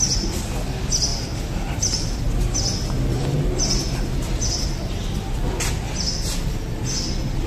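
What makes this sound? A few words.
bird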